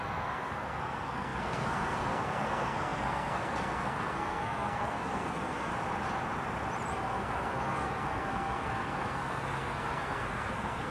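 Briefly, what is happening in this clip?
Steady rumble of heavy truck and machinery engines mixed with road traffic.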